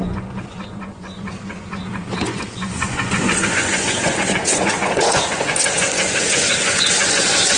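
Chevy 350 V8 idling with a steady hum. From about two seconds in, rustling and a couple of sharp clicks join it as the car door opens and feet step out onto gravel, growing louder near the end.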